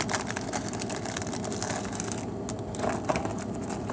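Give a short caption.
Plastic wrapper of a MAMA instant-noodle packet crinkling and crackling as it is opened and handled.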